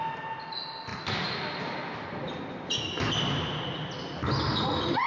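Volleyball rally: five sharp hits of the ball ringing in the big hall's echo, with short squeaks of shoes on the court floor between them. Shouts begin right at the end as the rally ends.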